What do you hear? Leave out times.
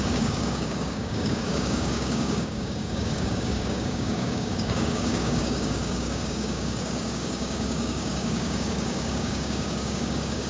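Cab noise of a moving bus at highway speed: a steady engine drone and road noise with rattling and clatter from the body.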